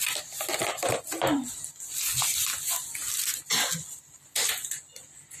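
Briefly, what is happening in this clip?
Irregular crinkling and rustling of plastic packaging, with scattered clicks and taps from a phone screen and phone frame being handled.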